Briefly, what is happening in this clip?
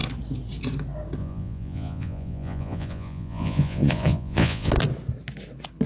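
Cats yowling in a territorial standoff.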